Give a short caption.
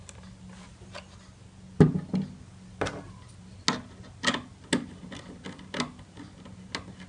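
Scattered clicks and knocks of plastic Wi-Fi antennas and a DrayTek AP800 access point's plastic housing being handled and set down on a wooden table while the antennas are screwed onto their connectors.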